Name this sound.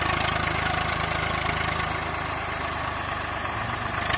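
tractor engine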